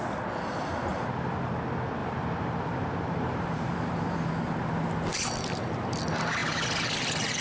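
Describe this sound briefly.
Water lapping and splashing around a float tube.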